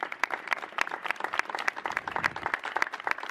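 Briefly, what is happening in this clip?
A crowd applauding.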